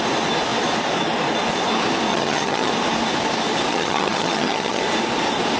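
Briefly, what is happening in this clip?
Steady running noise of food-processing machinery on a surimi crab-stick production line: an even, unbroken hiss-like drone with a faint steady hum in it.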